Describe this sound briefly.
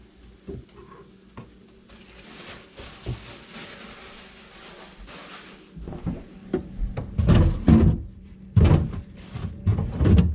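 Chef's knife slicing green onions on a plastic cutting board, with occasional soft taps.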